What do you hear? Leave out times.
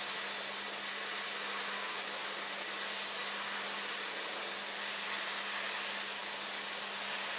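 DMG MORI CMX1100V vertical machining center high-speed milling a metal block with an end mill: a steady hiss with a steady hum underneath.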